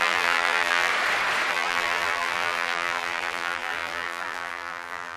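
Concert audience applauding, a dense even clatter of clapping that fades steadily away over a few seconds.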